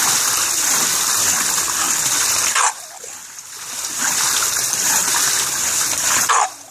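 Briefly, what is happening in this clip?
Steady trickling and splashing of hot tub water spilling over into the pool, with an English bulldog grumbling and whining now and then as it struggles at the edge.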